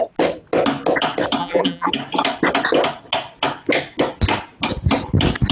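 Hands clapping in quick, irregular claps, several a second, from more than one person.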